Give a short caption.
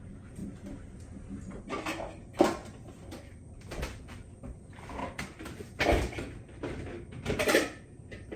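Kitchen clatter of dishes being put away: irregular clinks and knocks of plates and plastic dishware, with wooden cupboard doors opening and closing.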